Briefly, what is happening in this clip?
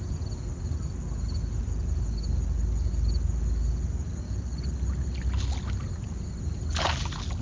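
Insects trilling steadily at a high pitch over a low steady rumble, while a hooked bass is fought in.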